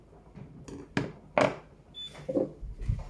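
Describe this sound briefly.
Kitchen handling noises.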